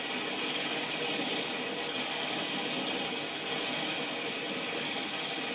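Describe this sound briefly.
Power drill running steadily with a 10 mm diamond core bit, grinding dry through window glass, the inner pane of a double-glazed window.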